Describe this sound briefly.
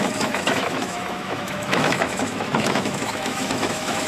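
Old-timer ride car running along its guide rail.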